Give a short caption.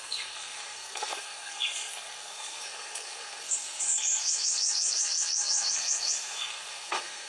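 A small bird singing high, rapid trills of repeated notes.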